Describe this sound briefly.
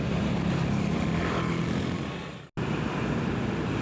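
Road traffic passing close by.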